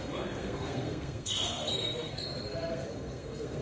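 A badminton racket strikes the shuttlecock with a sharp crack at the start. About one and a half seconds in, players' court shoes squeak in a short high-pitched run on the court surface, over the chatter of voices in the hall.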